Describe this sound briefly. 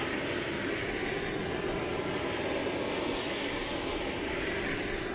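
Handheld gas blowtorch on a blue cylinder burning with a steady flame hiss, its flame played over a frozen block of Coca-Cola to melt it.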